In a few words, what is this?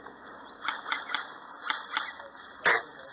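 airsoft gun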